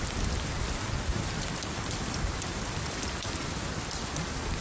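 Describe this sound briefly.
Wood bonfire burned down to glowing embers, smoldering with faint, scattered small crackles and pops over a soft hiss.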